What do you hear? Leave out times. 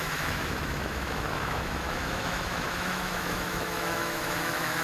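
Six electric motors and propellers of an S650 hexacopter running in flight, heard from a keychain camera mounted on the craft: a steady buzzing drone with several pitches wavering up and down as the motor speeds change.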